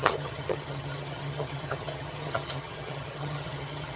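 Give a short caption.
A 10 mm threaded rod being screwed by hand into steel long coupling nuts.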